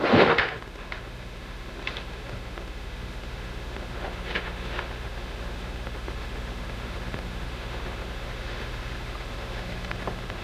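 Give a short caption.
Bricks and debris being shifted and scraped by hand.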